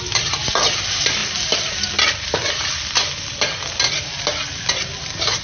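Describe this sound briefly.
A metal ladle clinks and scrapes against a steel wok while chopped garlic fries quietly in a little oil.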